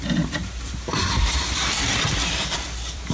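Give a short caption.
Hard plastic graded-card slabs being handled: faint, scattered clicks and rubbing as a slab is picked up and held in the hands.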